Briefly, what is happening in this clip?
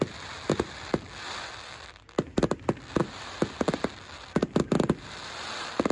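Fireworks display: aerial shells bursting in quick clusters of sharp bangs, with hissing crackle between the bursts.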